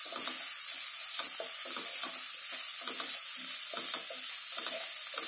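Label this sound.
frying food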